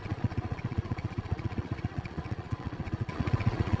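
Bajaj Boxer 100's small single-cylinder four-stroke engine running steadily at low revs in even, rapid pulses, a little louder in the last second.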